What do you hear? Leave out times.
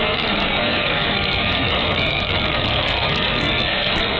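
Brushless motors and propellers of an Eachine Racer 250 FPV quadcopter in flight, a steady whine that wavers slightly in pitch with throttle, heard over the analog video link's audio with heavy hiss.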